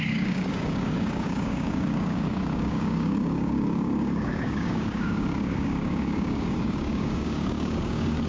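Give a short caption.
Racing kart's engine running hard on track, its pitch rising and falling continuously as it revs up and drops back.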